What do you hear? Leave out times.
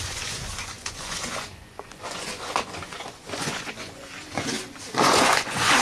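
Thin dry flatbread rustling and tearing as it is handled, in irregular bursts.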